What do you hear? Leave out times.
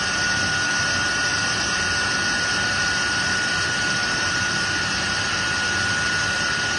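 Embossing heat gun running steadily, its fan blowing an even hiss with one constant high whine, as it heat-sets white embossing powder on cardstock.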